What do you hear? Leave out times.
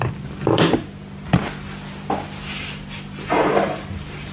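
Handling noise close to the microphone.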